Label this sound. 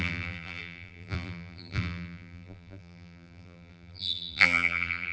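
basketball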